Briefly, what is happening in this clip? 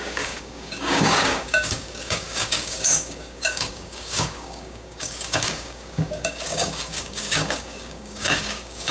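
A metal knife clinking and scraping against a glass mixing bowl as apple slices are cut and stirred: irregular clinks and taps.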